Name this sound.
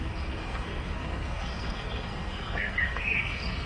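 birds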